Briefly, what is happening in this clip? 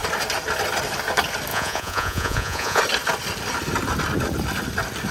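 Bullock-drawn wooden hoe scraping and rattling through dry, loose soil between crop rows, with irregular small knocks.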